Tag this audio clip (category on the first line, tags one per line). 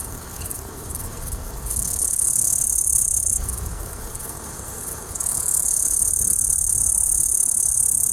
Soundscapes > Nature
Orthoptera
summer